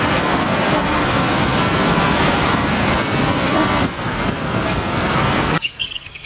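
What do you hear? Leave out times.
Massive flow of water rushing over an open dam spillway, a steady loud roar of white water.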